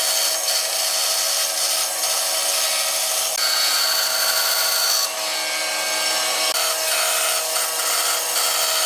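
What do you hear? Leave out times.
Band saw running and cutting a curve through pine boards: a steady motor hum with the hiss of the blade in the wood.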